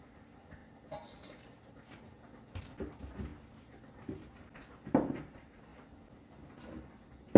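Scattered light knocks and clatters of tableware as greens are tipped from a stainless-steel colander onto a plate, with the loudest knock near the end as a ceramic plate is set down on a wooden table.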